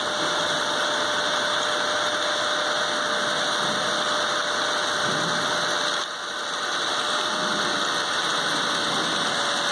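Small electric motor of a homemade sheet-metal vacuum cleaner running steadily: a hissing whir with a faint, steady whine through it. It dips briefly about six seconds in and drops a little near the end.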